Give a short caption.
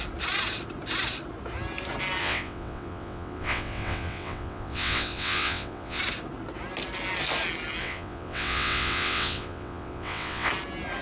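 Yigong RC toy excavator's small electric motors and gearboxes whirring in short bursts, one after another, as the boom, arm and bucket are driven, with a few sharp clicks in between.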